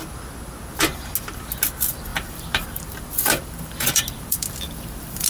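Screwdriver clicking against a metal quarter-turn fastener on a plastic engine splash shield as it is twisted loose: scattered small clicks and taps, the loudest about three and a half seconds in.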